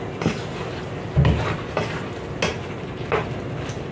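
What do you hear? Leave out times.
Wooden spoon stirring chicken drumsticks and mushrooms in an aluminium pot, knocking and scraping against the pot at irregular intervals over a steady sizzle of the browning meat.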